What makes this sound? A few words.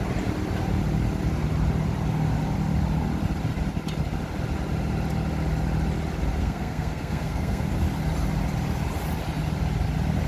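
excavator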